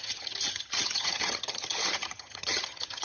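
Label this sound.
plastic bag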